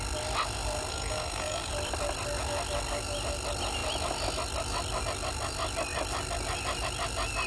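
Wild animal chorus: a rapid pulsing call repeated several times a second, with thin high bird chirps scattered over it and one sharp click about two-thirds of half a second in.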